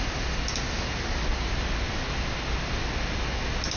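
Computer mouse clicks over faint room hiss: a click about 0.5 s in, then a quick double-click near the end.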